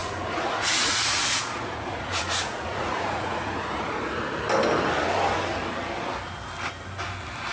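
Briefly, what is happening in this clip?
Oxy-fuel cutting torch hissing steadily as it cuts through rusted steel chassis.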